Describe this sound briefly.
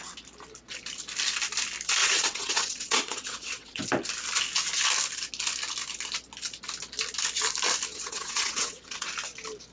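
Foil wrappers of 2023 Bowman baseball card packs crinkling and tearing as the packs are opened and handled.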